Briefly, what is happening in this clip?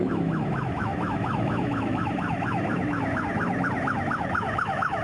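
A column of motorcycles rumbling past at parade pace, engines running together. Over them a siren sounds.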